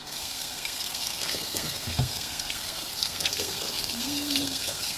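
Kitchen tap running steadily into a sink, the water splashing off a frozen piece of meat being rinsed under it.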